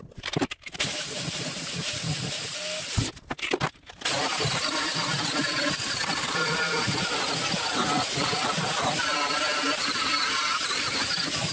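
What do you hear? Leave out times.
Welding on the car's steel chassis.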